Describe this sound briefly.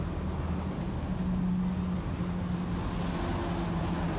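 A large vehicle's engine idling: a steady low hum.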